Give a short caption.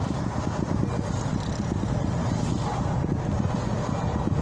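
Steady rumble of a car driving along a multi-lane highway at speed: road and engine noise, even throughout, with no single event standing out.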